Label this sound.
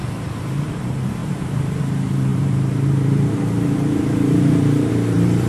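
vehicle engine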